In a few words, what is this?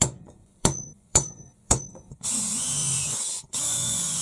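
electric drill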